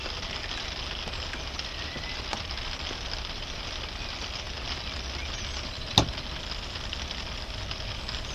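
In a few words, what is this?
cricket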